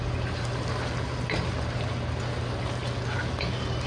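Thick onion-tomato gravy simmering in a pot: a few faint, scattered pops over a low steady hum.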